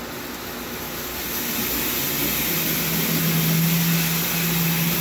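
HO scale model train approaching on the layout: a hiss that grows louder, joined about two seconds in by a steady low hum from the locomotive's electric motor and gearing.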